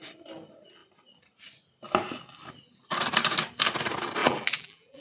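Manual HPL edge trimmer drawn along the edge of a high-pressure laminate sheet, its blade shaving off the overhanging laminate with a rapid clicking, rasping scrape. There is a short scrape about two seconds in, then a longer one of nearly two seconds starting about three seconds in.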